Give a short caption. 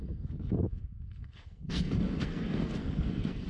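Footsteps crunching in snow.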